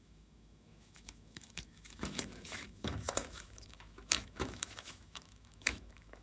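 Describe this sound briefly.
Hands squeezing and stretching a large lump of glossy slime, giving sticky squishing with irregular sharp pops and clicks. There are a few quieter stretches in between.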